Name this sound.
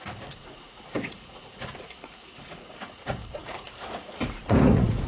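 horse hooves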